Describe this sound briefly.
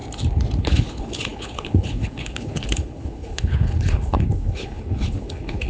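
Wet cat food squeezed from a foil pouch, the pouch crinkling in the hands, while a cat chews and smacks at the food with many irregular little clicks.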